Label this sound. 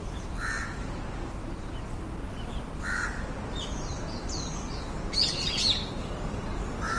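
crow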